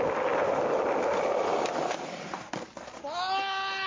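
Skateboard wheels rolling on concrete, then sharp clacks of the board. Near the end a person shouts one long, held yell as the skater bails on the stairs.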